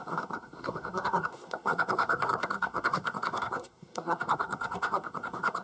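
A coin scraping the coating off a paper scratch card in quick, rapid strokes, with a short pause about four seconds in.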